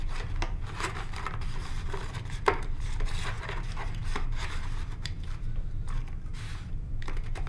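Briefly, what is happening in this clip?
Hands handling servo wires and a receiver inside a foam model-jet fuselage: irregular rustling, rubbing and small clicks, over a steady low hum.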